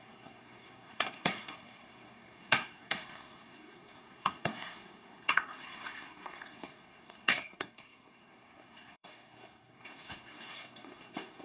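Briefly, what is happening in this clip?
Metal ladle clinking against a stainless steel soup pot as the soup is stirred: about a dozen sharp, irregular clinks.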